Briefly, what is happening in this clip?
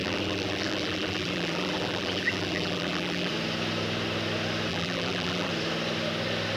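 Steady engine drone with a constant hiss behind it.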